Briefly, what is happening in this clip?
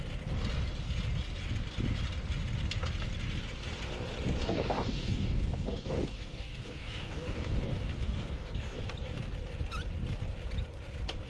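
Wind buffeting the camera microphone while riding a two-person bicycle, a steady low rumble with the bike rolling along underneath.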